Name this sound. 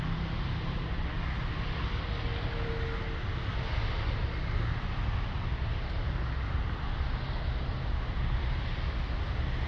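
road traffic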